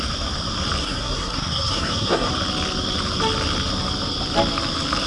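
Steady chorus of insects, a continuous high buzz.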